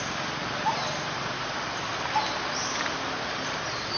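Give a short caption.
Outdoor forest ambience.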